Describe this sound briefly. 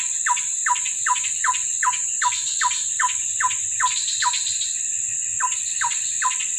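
Steady high-pitched insect drone.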